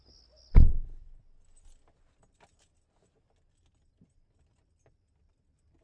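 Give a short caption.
Crickets chirping in a steady pulsing trill, with rustling and small clicks of someone settling into a car.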